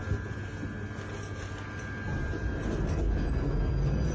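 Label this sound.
subway train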